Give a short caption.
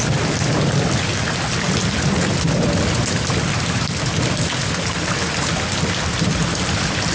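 Steady rain with low rolling thunder, a rain-and-thunderstorm background track.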